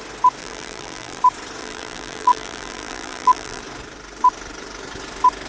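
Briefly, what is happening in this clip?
Old film countdown-leader effect.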